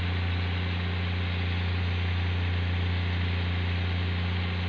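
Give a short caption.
Boat engine running steadily at sea, a constant deep drone that holds the same pitch throughout.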